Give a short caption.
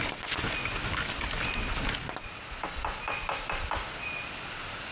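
Small wood campfire crackling, with sharp irregular pops and snaps over a steady hiss while it is fanned with a leaf.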